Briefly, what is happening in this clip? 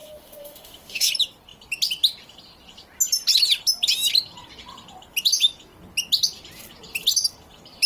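European goldfinches calling from their cages: short, sharp chirps and twitters in bursts.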